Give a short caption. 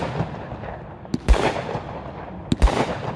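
Aerial fireworks shells bursting.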